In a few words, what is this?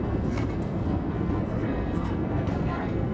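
aircraft cabin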